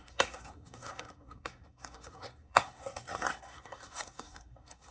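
Paperboard boxes handled by hand: scraping and rustling with several sharp clicks and knocks, the loudest about half a second in and near three seconds in.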